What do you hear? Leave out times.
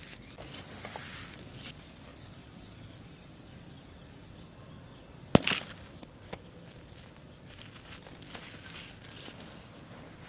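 Crumbled charcoal powder scooped by hand and sifting through the fingers in a soft, gritty crackle, broken by a few loud crunches of charcoal breaking.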